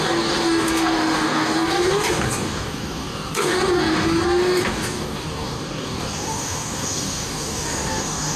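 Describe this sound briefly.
Ford F-550 running its Switch-N-Go hydraulic hoist while it tilts the loaded body: a steady droning whine that sags slightly in pitch under load.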